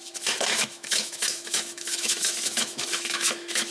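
A deck of tarot cards being shuffled by hand: a run of quick, irregular card clicks and slaps, several a second.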